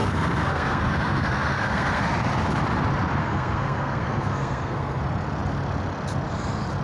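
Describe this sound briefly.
City bus heard from inside: steady engine and road noise as it drives and slows.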